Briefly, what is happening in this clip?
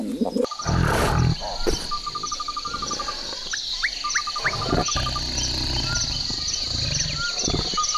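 Flock of feral pigeons cooing, a dense overlapping warble, with small birds chirping above.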